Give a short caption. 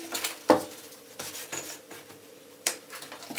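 Irregular clicks, knocks and rubbing as a greasy milling-machine spindle is handled, turned and wiped down with a rag by gloved hands. A few sharper knocks stand out among the softer rubbing.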